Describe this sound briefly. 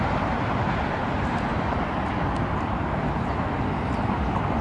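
Steady rumble and hiss of distant road traffic.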